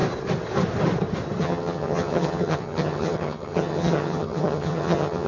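Steam locomotive B3 No.130 working at low speed, with a quick, steady rhythm of exhaust beats, about four or five a second, over the rumble of its wheels on the track.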